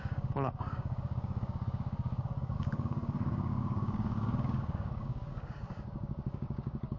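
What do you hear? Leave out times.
Royal Enfield Meteor 350's single-cylinder engine idling with an even, rapid thump while the bike waits in slow traffic.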